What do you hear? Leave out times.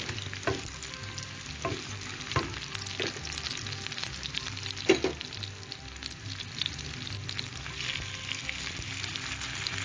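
Sliced onions, garlic and curry leaves sizzling in hot oil in a frying pan, stirred with a wooden spatula.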